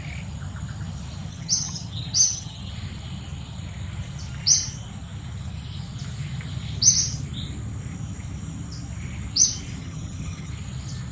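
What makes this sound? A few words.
bird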